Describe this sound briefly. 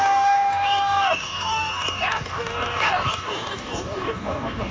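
Voices shouting across an outdoor youth soccer game.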